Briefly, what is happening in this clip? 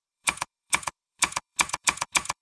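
Computer keyboard typing.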